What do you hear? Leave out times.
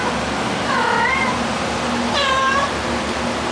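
A cat meowing: a faint call.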